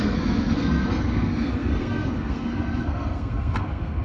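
Stihl MS 180 chainsaw's two-stroke engine running steadily, slowly getting quieter.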